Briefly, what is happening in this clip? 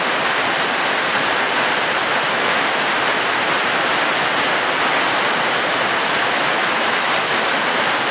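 Heavy rain falling steadily: a dense, even hiss with no breaks or single drops standing out.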